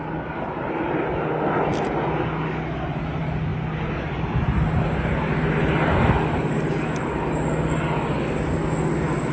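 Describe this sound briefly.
Two diesel-electric freight locomotives, Pacific National 82 class 8227 leading 81 class 8135, hauling an empty grain train.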